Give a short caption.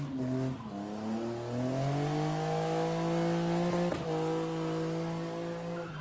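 Datsun 240Z's naturally aspirated RB25 straight-six on individual throttle bodies, revved hard.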